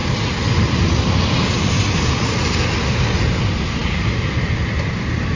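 Thunderstorm at night: steady rain hiss over a low, continuous rolling rumble of distant thunder, with no sharp crack.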